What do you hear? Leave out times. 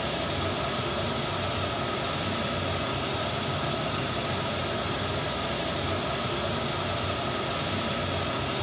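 Steady test noise played through JBL SRX815 loudspeakers and an SRX828SP subwoofer: the test signal for a Smaart Live measurement of the system's frequency and phase response.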